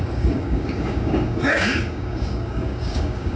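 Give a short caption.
Sotetsu commuter train pulling out of a station and gaining speed, heard from just behind the front cab: a steady low running rumble.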